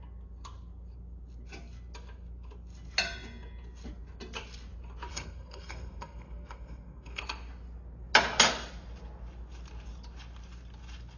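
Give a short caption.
Hand tools clicking and clinking on metal while the oil pressure gauge sending unit is unscrewed from the engine block, over a steady low hum. A few sharper metal clanks stand out.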